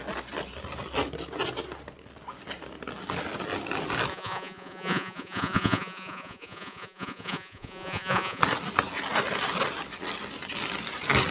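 Inflated latex modelling balloons rubbing and squeaking against each other as they are twisted by hand, an irregular crackle with no pause.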